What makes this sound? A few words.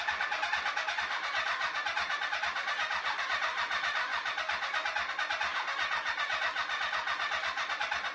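motorcycle engine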